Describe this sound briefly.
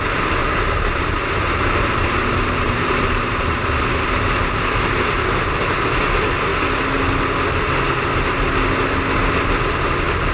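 Triumph Speed Triple's inline three-cylinder engine running at a steady pace while riding, under a steady, loud rush of noise.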